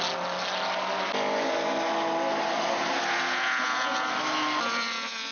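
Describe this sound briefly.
Race car engines running hard as touring cars lap the circuit, their pitch rising and falling through gear changes and as the cars pass. The sound changes abruptly several times.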